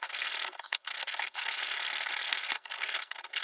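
A fine-toothed hobby saw rasping back and forth through a hardened plaster scenery mountain, in quick strokes with a few brief pauses.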